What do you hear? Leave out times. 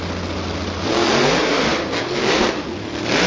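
Two drag-racing cars launching and running at full throttle down the strip, engines loud, the pitch rising and falling through the run.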